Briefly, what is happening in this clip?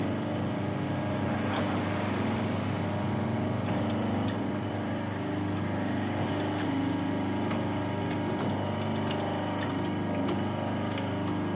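Workshop-built plastic injection moulding machine running, a loud, steady motor hum with a few sharp ticks scattered through.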